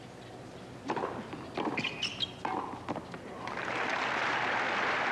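A tennis rally of three racket hits: a serve, a return and a volley put-away. Crowd applause follows, starting a second after the last hit and swelling to a steady level.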